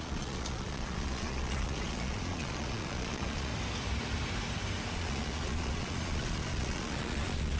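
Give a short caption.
Steady hiss of rain falling on a wet city street.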